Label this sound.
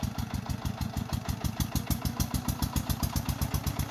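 tractor engine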